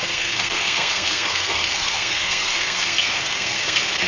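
Boiled elephant foot yam (suran) pieces sizzling steadily in hot oil in a kadhai as they fry with turmeric and salt.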